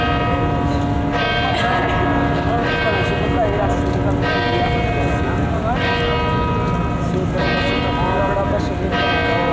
San Marco, Wenecja, Włochy - Ringing bells in noon ( binaural)
Ringing bells in noon and soundscapes around ( binaural)
OLYPUS LS-100